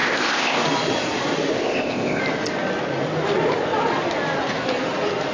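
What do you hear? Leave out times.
Busy airport terminal ambience: indistinct voices of people nearby over a steady crowd hum.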